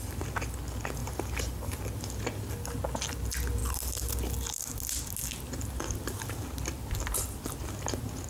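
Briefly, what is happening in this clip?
Close-miked crunchy biting and chewing of a batter-fried shrimp.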